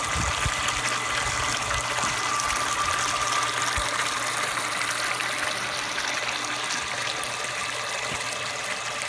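Maple sap running into a stainless-steel evaporator pan: a steady sound of flowing liquid.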